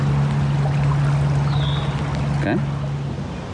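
Steady rush of creek water running high after heavy rain, with a low steady hum underneath that stops about three and a half seconds in.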